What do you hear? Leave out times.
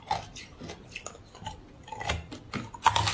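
Hard clear ice being bitten and chewed up close: a dense, continuous run of sharp cracks and crunches.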